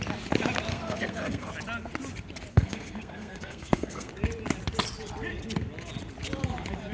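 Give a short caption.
Players' voices calling out over sharp thuds of a soccer ball being kicked and bouncing on a hard court, with scuffing footsteps of running players.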